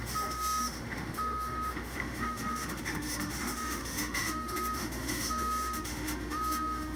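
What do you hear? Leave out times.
Caterpillar 314D excavator's travel alarm beeping steadily at one pitch over the hum of its diesel engine as it moves on its tracks.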